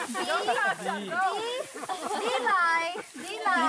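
Speech only: voices talking, one repeating "nice, nice, nice, nice".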